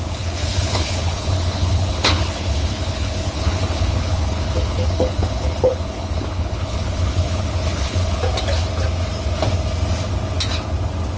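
Grated coconut tipped into a wok of spice paste and stirred with a spatula: soft stirring with a few sharp clinks of the spatula against the wok, over a steady low rumble and hum.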